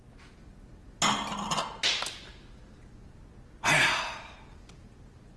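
A man's loud breathy exhalations: a satisfied 'ahh' after a swallow of wine about half a second in, a shorter one just after, and a longer sighing 'aiya' about three and a half seconds in.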